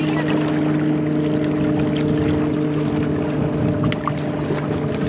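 A motorboat engine drones steadily across the water, with light splashes as a smallmouth bass is lifted out of the water by hand.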